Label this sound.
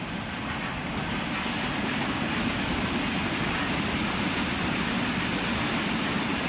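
freight train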